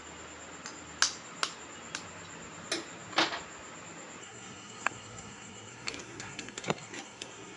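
An egg being knocked against the rim of a bowl to crack it open: scattered sharp taps and clicks, the loudest about three seconds in, with lighter ticks later on.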